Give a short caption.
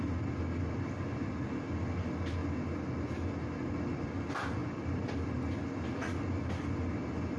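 A steady low hum with a few sharp knocks.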